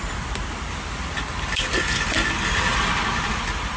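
Relighting a tobacco pipe with a lighter: one sharp lighter click a little under two seconds in, then a faint hiss for about a second and a half as the flame is drawn into the bowl.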